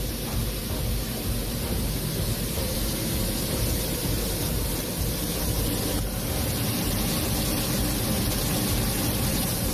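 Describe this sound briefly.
Smash burger patties of ground beef sizzling in a hot nonstick frying pan: a steady, dense hiss.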